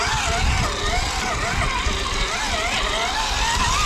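Electric motor and geartrain of an Axial SCX10 III 1:10 scale RC crawler whining, the pitch rising and falling several times a second as throttle and load change while it crawls over rough, muddy ground, with a low rumble underneath.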